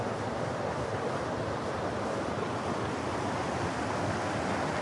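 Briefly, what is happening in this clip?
Fast, high-running woodland stream rushing over a small cascade close by: a loud, steady rush of white water.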